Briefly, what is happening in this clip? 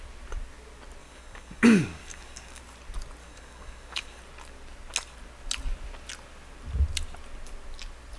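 Close-miked chewing and biting of boneless fried chicken, with small wet clicks of the mouth throughout.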